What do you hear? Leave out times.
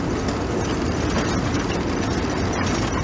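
Car engine and tyre noise heard from inside the cabin while driving.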